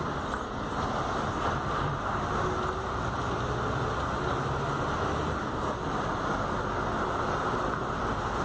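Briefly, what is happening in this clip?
Volkswagen 17-230 OD city bus heard from inside the cabin while driving: steady engine and road noise with no breaks.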